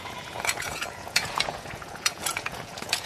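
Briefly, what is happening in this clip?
A long metal spatula stirring beef trotter pieces in an aluminium pot.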